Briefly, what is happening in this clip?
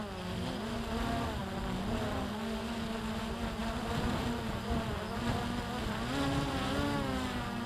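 Multirotor drone's motors and propellers buzzing in flight, their pitch wavering up and down as the drone manoeuvres.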